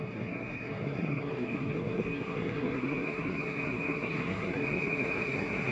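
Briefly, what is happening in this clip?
Metro train pulling out of an underground station: a steady high whine over the running noise of the train as it speeds away and fades.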